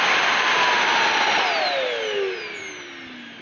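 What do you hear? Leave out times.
Model Tornado jet's engine whining, heard from a camera on board.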